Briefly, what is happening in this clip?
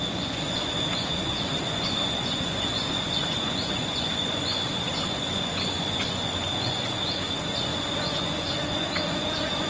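Insects in the forest.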